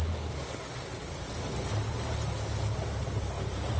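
Outboard motor of a small speedboat running at speed, a steady low drone, mixed with wind and water rushing past the boat.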